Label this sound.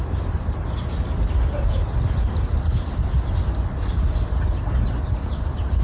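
birds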